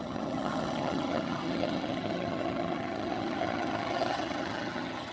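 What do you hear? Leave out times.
Rescue helicopter flying nearby, its rotor and turbines making a steady low beat under a rushing whine.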